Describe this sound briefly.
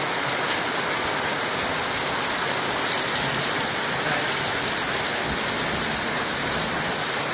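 Steady rain falling on interlocking concrete paving stones, an even hiss with now and then a sharper drop impact.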